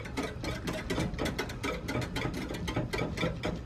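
Wire whisk beating a liquid in a small metal saucepan, its wires clicking rapidly and fairly evenly against the pan's sides and bottom.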